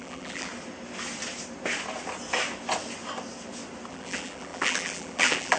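Light clicks and rattles of a dishwasher's wire rack and the plates in it being handled, several scattered knocks.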